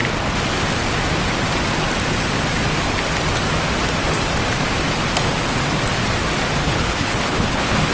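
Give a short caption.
Steady rain, an even hiss with a few faint drop ticks.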